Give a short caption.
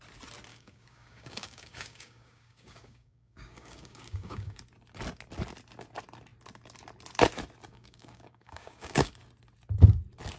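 Clear plastic bag crinkling and rustling as it is pulled open by hand to free a trading-card booster pack.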